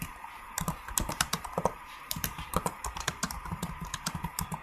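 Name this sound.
clicking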